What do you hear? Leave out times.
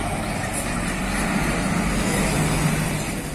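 Heavy diesel trucks, a tractor unit with a lowbed trailer and an Iveco dump truck, driving past with their engines running. A truck horn toots.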